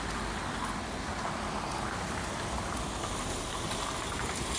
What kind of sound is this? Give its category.
Sound effects > Vehicles